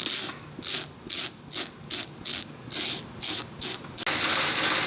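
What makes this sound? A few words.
shoe-repair machine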